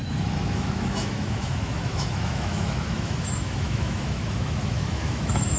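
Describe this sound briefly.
Road traffic close by: vehicle engines running in a steady low rumble, with a few faint clicks on top.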